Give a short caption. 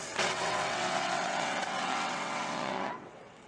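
A car accelerating hard away.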